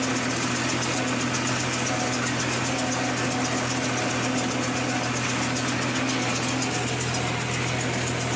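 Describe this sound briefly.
Small tractor's diesel engine running steadily, driving a mini round baler through its PTO shaft, with the baler's machinery turning.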